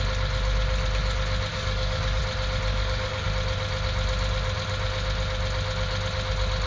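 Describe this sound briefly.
Rear-load garbage truck's diesel engine idling steadily.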